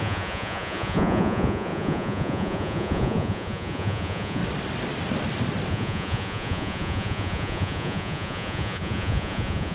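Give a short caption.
Heavy thunderstorm downpour, the rain pouring steadily.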